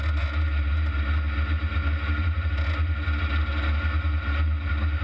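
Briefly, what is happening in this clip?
Kart cross buggy's engine running steadily at low revs, heard from the camera mounted on the car.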